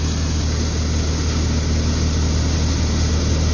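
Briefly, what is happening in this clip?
Paddy threshing machine running steadily as rice is threshed: a constant low drone with a steady hiss over it.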